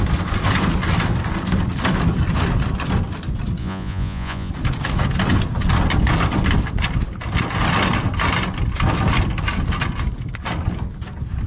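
Steady wind rumble on the microphone, with repeated knocks and splashing as fish are tipped from a trap into a metal boat and flap against the hull, loudest from about five and a half to eight and a half seconds in.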